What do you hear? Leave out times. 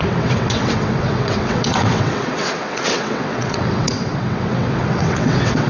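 A few light metallic clicks and scrapes of a hand pick working against the metal block of a small rotary table as it tries to hook out the worm's end-play bushing.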